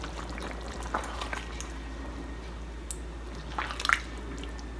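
Thin bottle gourd and fish curry simmering in a wok with a steady patter of small bubbles popping. A wooden spatula stirs through it, with the loudest clicks and knocks against the pan near four seconds in.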